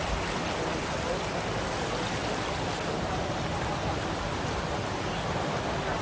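Floodwater rushing through a flooded street, a steady even noise that cuts off suddenly near the end.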